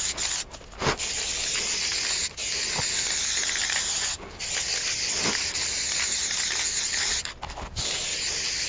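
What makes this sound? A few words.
spray can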